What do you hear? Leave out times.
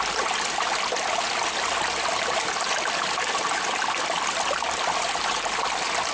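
Water flowing steadily: a continuous, even rush flecked with many small ticks and splashes.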